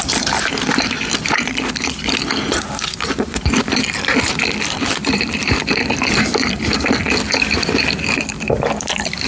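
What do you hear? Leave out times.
Close-up crunching and chewing of BHC Bburinkle fried chicken: the seasoned crispy coating breaks under the teeth in many sharp crunches.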